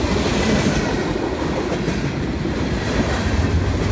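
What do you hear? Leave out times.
A CSX mixed freight train's cars rolling past close by: a steady, loud rumble with the clickety-clack of wheels over rail joints.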